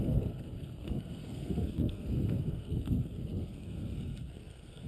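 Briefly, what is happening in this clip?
A dog-pulled mushing rig rolling over a gravel trail, a continuous uneven rumble, with wind buffeting the action camera's microphone.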